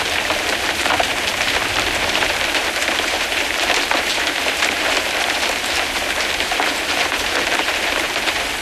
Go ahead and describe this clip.
Reprocessed recording from 2018. Moderate rain recorded in attic. Shingled roof. Discovered mic bump at approx 17-18 secs.